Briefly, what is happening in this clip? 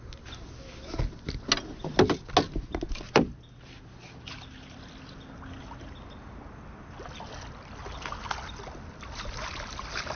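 Spinning reel being cranked.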